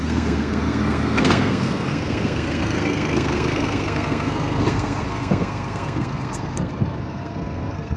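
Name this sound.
bus engine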